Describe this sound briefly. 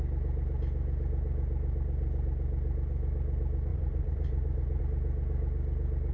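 Alfa Romeo Giulia Quadrifoglio's twin-turbo V6 idling steadily at the exhaust.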